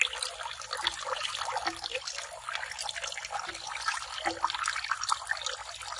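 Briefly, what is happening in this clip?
Water trickling from a bamboo pipe and splashing into a shallow stone-lined pond: a steady splashing with frequent small drips.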